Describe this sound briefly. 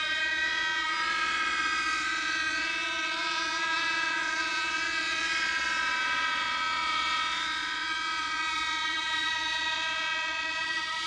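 Engine of a home-built VTOL model drone in flight: a steady, high-pitched buzzing whine, its pitch wavering slightly as the craft flies past.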